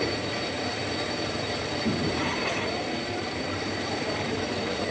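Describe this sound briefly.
A metal lathe turning a brake disc blank, the cutting tool giving a steady high-pitched screech over the machine's running noise.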